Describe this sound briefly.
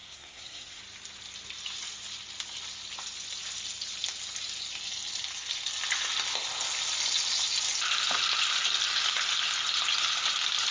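Chicken frying in a hot pan.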